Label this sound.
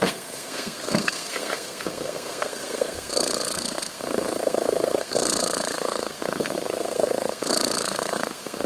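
cat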